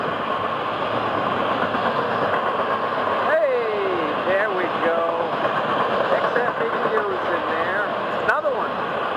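Freight train's intermodal cars rolling past at speed close by, a loud, steady noise of wheels on rail.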